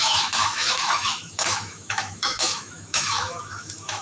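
Metal slotted spoon stirring peanuts frying in oil, scraping and clinking against the pan in a series of quick, uneven strokes.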